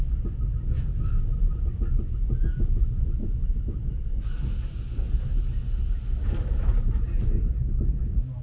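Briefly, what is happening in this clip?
Interior of a Mugunghwa passenger train car in motion.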